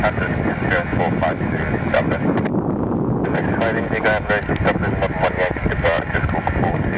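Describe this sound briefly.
Indistinct, continuous voices over a steady outdoor rumble.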